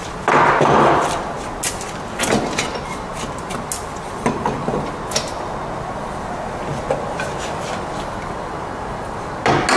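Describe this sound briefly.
Mallet driving a chisel into softwood, chopping the waste out of a bridle joint between saw kerfs.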